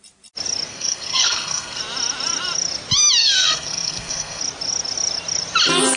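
Porcupine calls: a faint wavering squeaky whine about one and a half seconds in, then a louder falling squeal about three seconds in, over a steady high pulsing background. A plucked-string tune starts near the end.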